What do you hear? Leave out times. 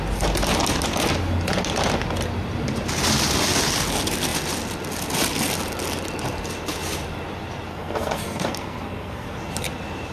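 Thin plastic carry bag and plastic-wrapped food packets rustling and crinkling as hands dig into the bag and pull the packets out, in irregular bursts.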